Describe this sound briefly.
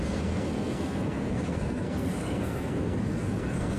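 Freight train of empty intermodal well cars rolling past close by: a steady rumble and clatter of steel wheels on the rails.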